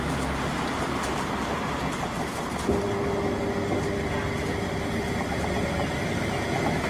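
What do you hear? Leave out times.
Samsung top-loading washing machine in its drain and spin-dry cycle, the motor and belt turning the tub with a steady, soft, normal running sound and no squeak.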